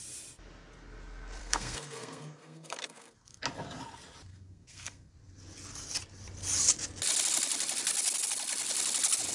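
Sandpaper sheets rustling and clicking as they are handled. From about six and a half seconds in, a steady scratchy hiss of sandpaper rubbing on the steel of a yanagiba sashimi-knife blade.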